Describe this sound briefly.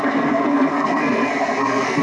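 Underwater sound picked up by a Garmin VIRB action camera in its waterproof housing: a steady muffled water rumble.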